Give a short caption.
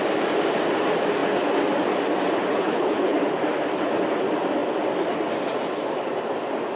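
Narrow-gauge steam train.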